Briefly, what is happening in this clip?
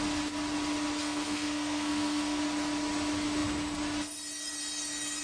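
Electric woodworking power tool running with a steady whine over the hiss of cutting wood.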